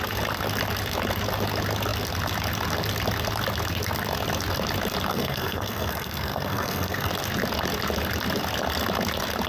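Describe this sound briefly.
A steady stream of water splashing into a shallow muddy puddle: an even, unbroken rush made of many small splashes.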